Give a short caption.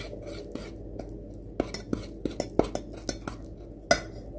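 Metal spoon stirring powdered sugar and a little water into icing in a stainless steel bowl, with many irregular clinks and scrapes of the spoon against the metal.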